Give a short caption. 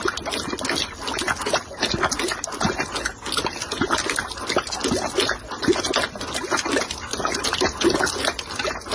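Water jetting from a hull outlet and splashing onto the ground below, pumped out by a Whale Gulper 220 shower drain pump, with an irregular choppy rhythm to the flow. The jet from the skin fitting shows the pump discharging properly.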